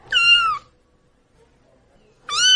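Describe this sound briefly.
A young kitten meowing over and over while being bathed in a sink.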